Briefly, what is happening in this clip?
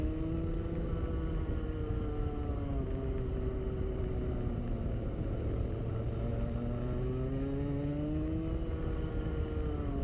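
Racing go-kart engine running hard.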